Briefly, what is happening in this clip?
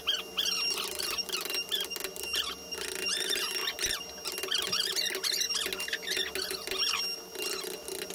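Hand gouges and chisels cutting and scraping into a carved hardwood bracket: a dense run of quick clicks, scrapes and taps.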